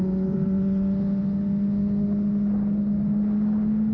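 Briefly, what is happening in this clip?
Honda CBR600RR's inline-four engine running under way.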